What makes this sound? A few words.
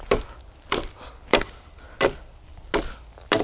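hatchet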